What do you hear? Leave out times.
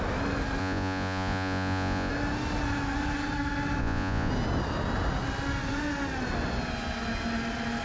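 Brushless motors of an FPV racing quadcopter whining over rushing wind.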